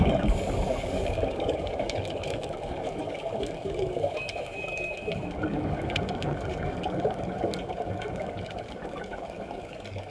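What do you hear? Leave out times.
Underwater sound on a scuba dive.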